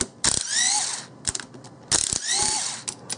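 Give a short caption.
Small Makita cordless driver backing screws out of a plastic drill housing in two short runs. Each run is a whir that rises in pitch as the motor spins up, with light clicks between the runs.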